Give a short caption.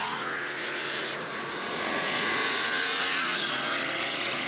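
Several pitbike and Ohvale minibike engines, small four-stroke singles, revving hard as the bikes race past. Their overlapping whines repeatedly rise in pitch through the gears and drop away when the riders shift or brake for corners.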